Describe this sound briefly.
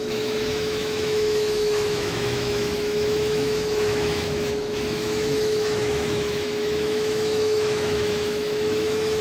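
Carpet extraction machine's vacuum running with a steady whine and a rushing hiss of suction as the wand is pushed and pulled across the carpet.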